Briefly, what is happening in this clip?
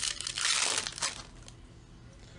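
Panini Prizm basketball cards being handled and flipped through by hand, making rustling, crinkling scrapes.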